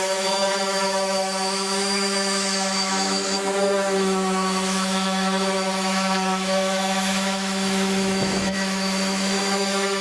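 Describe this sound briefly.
Electric random orbital sander running steadily as it sands a wooden countertop, a constant pitched hum with no change in speed.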